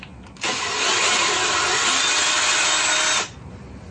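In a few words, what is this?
cordless drill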